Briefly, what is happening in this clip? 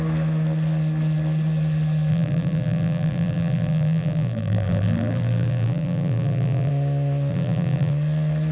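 Small SuperTigre nitro glow engine of an Aquacraft R/C airboat running near full throttle with a high, steady buzz, driving the air propeller.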